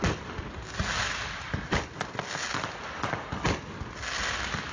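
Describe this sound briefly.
Fireworks display.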